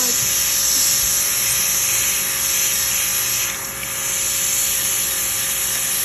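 Pistol-grip airbrush and its compressor running: a steady hum under a strong, even hiss of air and paint spraying from the nozzle, which eases off briefly about three and a half seconds in.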